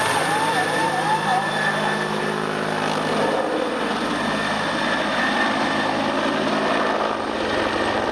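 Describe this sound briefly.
Helicopter passing low overhead.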